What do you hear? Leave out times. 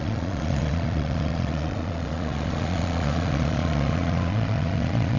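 Farm tractor's diesel engine running steadily under load as it plows a flooded paddy field, its note shifting in pitch a couple of times.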